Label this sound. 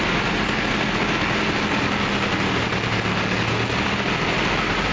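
rice mill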